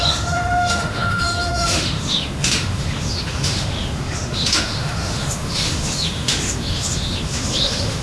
piton st leu, ile de la reunion
14 August 2010, 19:51